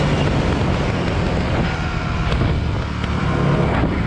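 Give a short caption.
Dirt bike engines running under way.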